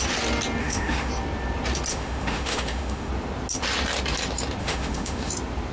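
Loose plastic Lego bricks clicking and clattering as hands rummage through a pile of pieces. There are scattered faint clicks, with a sharper clack at the start and another about three and a half seconds in.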